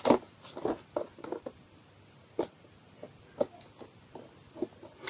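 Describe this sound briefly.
Fingers picking and scratching at the sealing sticker of a small cardboard box and handling the box: a scatter of small clicks, taps and scrapes.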